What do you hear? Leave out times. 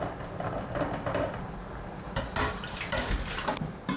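Washing up at a stainless-steel kitchen sink: dishes, utensils and a glass blender jar clink and clatter against each other and the sink in many sharp knocks, with water splashing now and then.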